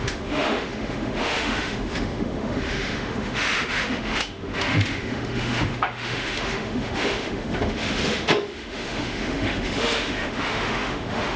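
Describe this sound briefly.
A cloth scrubbing back and forth along a painted baseboard and floor trim, a run of irregular rubbing strokes.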